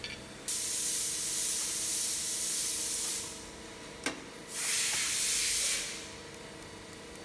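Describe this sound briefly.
Hydraulic silicone embossing press humming steadily.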